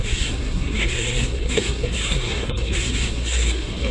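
Aerosol can of spray adhesive hissing in a quick run of short bursts, about two a second, laying a light coat over the part; the bursts stop near the end.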